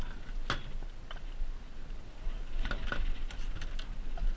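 Sharp clicks and knocks of a fish grip and landing net being handled around a bluefish on a fiberglass boat deck: one loud click a little under a second in, a cluster of knocks around three seconds, another near the end, over a steady low rumble.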